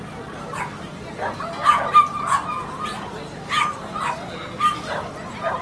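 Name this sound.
dog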